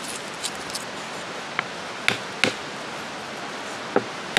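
An awl being tapped through leather into a wooden log to punch stitching holes: a few sharp, short knocks, the loudest coming in two pairs about a third of a second apart.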